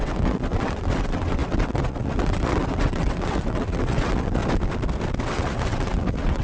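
Heavy wind buffeting on the microphone of a riding Suzuki B-King motorcycle's on-board camera, steady and loud, with the motorcycle's engine and road noise underneath.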